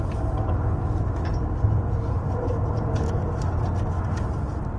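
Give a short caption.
Scattered sharp metallic clicks and clinks of a car wheel being hung back on the hub and its lug nuts threaded onto the studs by hand, over a steady low rumble.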